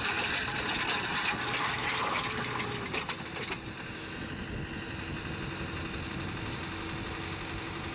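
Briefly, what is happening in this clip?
Tractor engine running as it drives a tractor-mounted stone crusher through stony ground, the crusher's churning mixed in with the engine.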